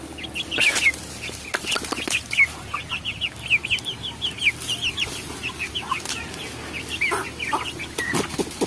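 Young aseel chickens calling in a run of short, falling high chirps, several a second, with a few sharp clicks about two seconds in.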